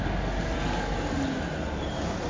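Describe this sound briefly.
Cabin sound of a Wright-bodied Volvo single-deck bus on the move: steady engine and road rumble.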